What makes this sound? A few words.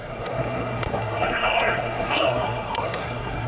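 PA announcer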